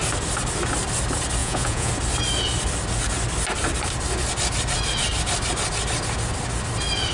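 Steel wool charged with metal polish rubbed back and forth over a handsaw's steel saw plate, scrubbing off the last of the rust and corrosion: a faint, steady scrubbing with one sharp click about three and a half seconds in.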